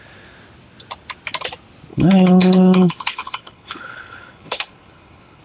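Typing on a computer keyboard: a few short runs of quick keystrokes. About one and a half seconds in, a voice holds a steady hummed 'mmm' for about a second.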